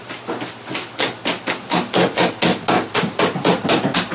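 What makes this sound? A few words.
hands patting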